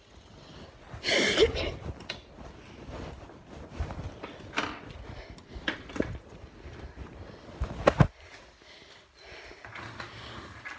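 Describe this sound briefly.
Muffled rubbing and knocking of fabric against a phone's microphone inside a pocket, with a low rumble.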